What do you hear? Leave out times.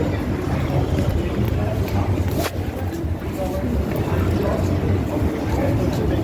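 Busy city street: a steady low rumble of traffic with passersby talking.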